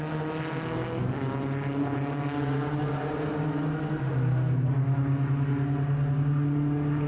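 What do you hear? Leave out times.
Two drag-racing motorcycles accelerating hard down the strip.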